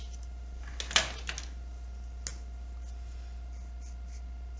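Marker tip tapping and dabbing on paper while colouring: a few sharp clicks, with a quick cluster about a second in and another click midway, over a steady low hum.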